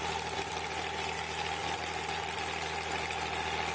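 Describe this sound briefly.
Cessna 210's six-cylinder piston engine and propeller running at low taxi power, heard from inside the cabin.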